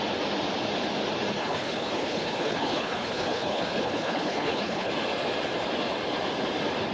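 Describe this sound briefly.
A steady, continuous rushing noise with no clear rhythm, holding the same level throughout.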